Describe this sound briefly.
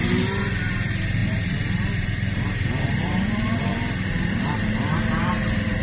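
1/5-scale petrol RC touring cars with 10 mm restrictors lapping a track, their small two-stroke engines revving up and dropping back again and again through the corners, with several revs often overlapping.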